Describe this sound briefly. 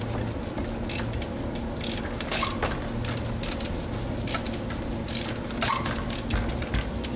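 Trials mountain bike hopping onto and off wooden pallets. The freewheel ratchets in short clicking bursts, and sharp knocks from the tyres and frame come irregularly, a few of them ringing briefly.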